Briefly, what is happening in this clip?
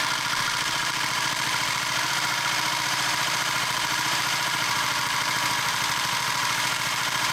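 Small 2.6 HP four-stroke petrol engine on a Clarke Tiger 1700 pressure washer being started: a couple of short pulls.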